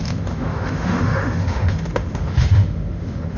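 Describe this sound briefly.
Zipper on a soft fabric pet carrier being drawn open.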